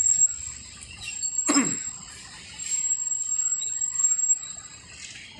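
A steady high-pitched whistle-like tone that sounds in three long stretches, broken by short gaps, with one short falling sweep about two seconds in.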